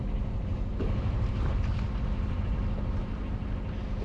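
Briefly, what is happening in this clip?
Sailboat's auxiliary engine running steadily under way, under wind buffeting the microphone.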